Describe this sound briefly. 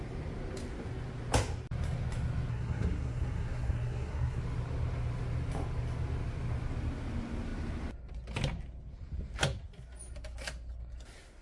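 Towels and clothes being handled and laid out, with a few sharp clicks and knocks.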